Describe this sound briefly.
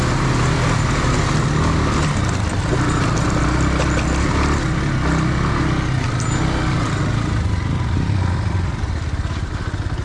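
Motorcycle engine running under load on a rough off-road climb, its revs rising and falling.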